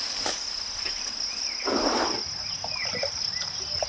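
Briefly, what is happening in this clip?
Steady, high-pitched chirring drone of insects.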